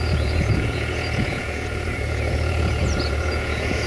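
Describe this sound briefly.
Distant Fiat DT640 tractor's diesel engine running as it pulls a plough, a faint low drone that shifts in level several times. Birds chirp over it.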